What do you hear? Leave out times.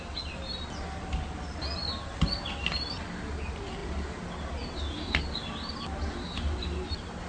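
Birds chirping repeatedly in the background over a steady low hum, with a few sharp clicks.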